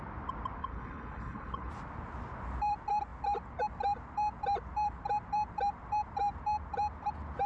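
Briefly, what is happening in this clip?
Minelab Manticore metal detector giving target tones in single-frequency 10 kHz mode.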